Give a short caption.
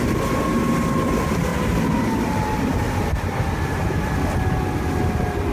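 Motorboat engine running with water rushing and splashing past the hull.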